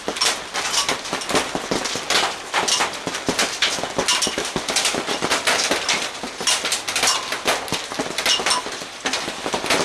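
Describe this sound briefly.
Heavy hail falling, hailstones striking paving stones and other hard surfaces as a dense, irregular clatter of sharp cracks and clicks, a few of them with a brief ringing ping.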